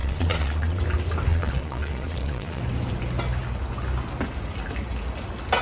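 Water splashing and trickling in a plastic tub as a pole stirs and holds something under, with scattered small splashes and one sharper splash or knock near the end, over a low steady rumble.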